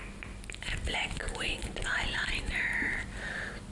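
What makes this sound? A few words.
whispering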